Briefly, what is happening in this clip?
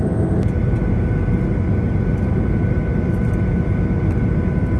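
Airliner cabin noise heard from a window seat: the loud, steady rush of jet engines and airflow.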